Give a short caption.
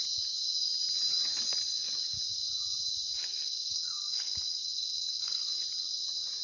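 Steady, high-pitched chorus of rainforest insects, unbroken throughout.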